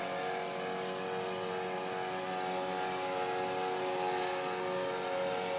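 Turbocharged Detroit Diesel engine of an Oliver pulling tractor running loud and steady under pulling load, with an even pitch that hardly changes; the governor is not yet fully open.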